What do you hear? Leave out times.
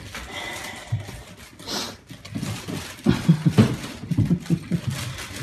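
Border collie puppies playing on a plastic rocker toy: claws clicking and scrabbling on the plastic and the tile floor.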